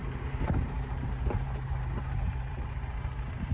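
Ford Transit Custom 2.0 TDCi four-cylinder turbodiesel idling steadily. A single sharp knock comes about half a second in.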